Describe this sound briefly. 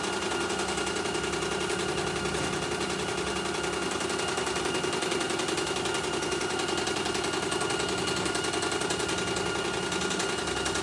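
CNY E900 computerized embroidery machine stitching a design: the needle bar hammering rapidly and evenly while the hoop is stepped around, with a steady high whine over the chatter. The run is smooth, with no thread breaking.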